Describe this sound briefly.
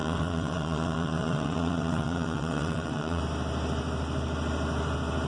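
A 12-valve Cummins 5.9-litre inline-six turbodiesel pulling at light, quarter throttle as the truck accelerates, heard from inside the cab, holding around 1,700–1,800 rpm.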